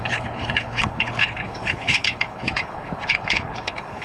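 Metal mounting hardware being worked through a steel bike-rack bracket on a roof rack crossbar: a run of irregular metal scrapes and small clicks, over a low steady hum.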